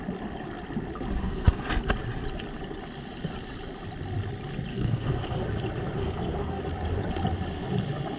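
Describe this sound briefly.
Underwater ambience picked up by a submerged camera: a steady low rumble of water noise.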